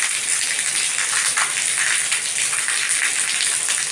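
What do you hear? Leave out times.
Steady rain hissing and pattering on paved ground and rooftops, with many small drop ticks close by.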